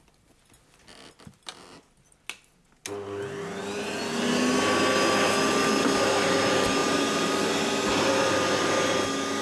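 An upright vacuum cleaner is switched on about two and a half seconds in: its motor spins up with a rising whine, then runs steadily. Before it starts, only a few faint knocks and rustles.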